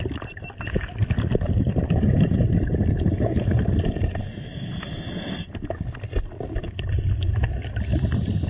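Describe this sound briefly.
Scuba diver breathing through a regulator, heard underwater.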